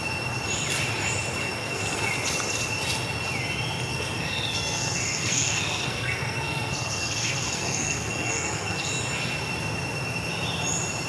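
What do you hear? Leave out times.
Forest ambience: a steady high insect drone with many short, high chirping calls in quick succession over a low rumble.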